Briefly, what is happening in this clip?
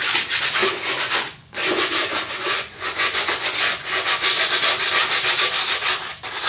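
Guinea pigs munching and tugging at long grass.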